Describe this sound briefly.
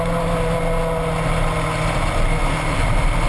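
Motorcycle engine running while riding, its pitch rising and falling gently with the throttle, over steady road and wind noise picked up by a bike-mounted camera.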